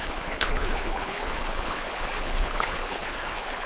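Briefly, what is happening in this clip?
Shallow creek water rushing and burbling over rocks in a steady hiss, with a couple of faint clicks.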